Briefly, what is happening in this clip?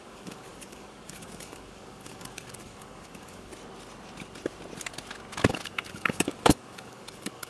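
Electrical tape being wrapped and pressed around the cut edge of a thin sheet-metal bowl: scattered small crackles and taps.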